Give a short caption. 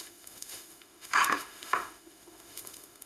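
A spatula tossing chopped fruit in a bowl, scraping and knocking against the bowl in several short bursts with quieter stirring between them.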